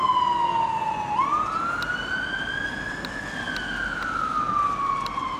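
Fire engine siren sounding a slow wail. The pitch falls, sweeps up quickly and keeps rising, then falls slowly again over a few seconds, and starts to climb once more near the end.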